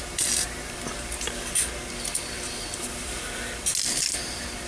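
Small metal screws clicking and rattling in a plastic compartment organizer as they are picked through. A few light, separate clicks, with a quick cluster of them about four seconds in.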